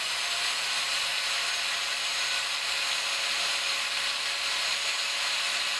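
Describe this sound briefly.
Electric angle grinder pressed against the front axle bolt, running with a steady high whine as it spins the motorcycle's spoked wheel so that the heavy spot settles at the bottom for balancing.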